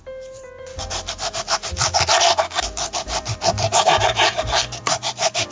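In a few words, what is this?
knife cutting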